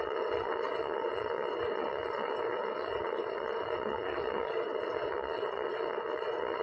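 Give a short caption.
Potter's wheel spinning under wet clay, running with a steady, even motor hum.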